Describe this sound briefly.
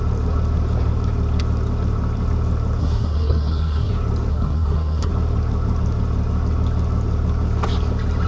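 Boat motor running with a steady, even low hum, and a couple of faint clicks over it.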